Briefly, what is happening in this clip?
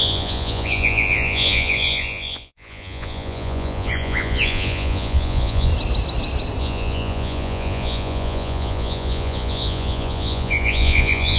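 Several songbirds chirping and trilling over a steady low background rumble.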